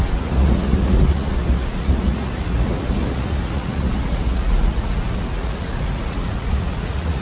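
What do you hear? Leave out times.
Rain falling steadily with rolling thunder.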